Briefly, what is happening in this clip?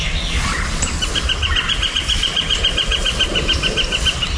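A bird's trill.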